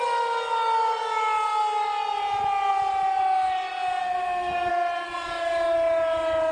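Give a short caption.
Federal Signal 2001-130 rotating outdoor warning siren winding down, its single steady tone falling slowly in pitch.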